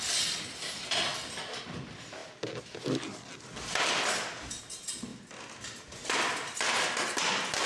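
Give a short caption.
Rattan swords striking round shields and steel armour in armoured sparring, in quick flurries of hard cracking hits with pauses between exchanges.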